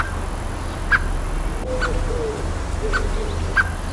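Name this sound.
blackbird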